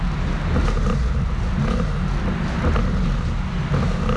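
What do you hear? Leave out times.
Interior ride noise of a Schindler Waggon AG Be 4/6 tram under way: a steady low rumble of the wheels on the rails, with a faint steady whine above it and scattered short clicks and scrapes.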